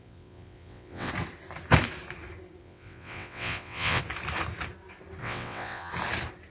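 Plastic packaging bag crinkling and rustling as it is picked up and handled, in several stretches, with one sharp click about one and a half seconds in.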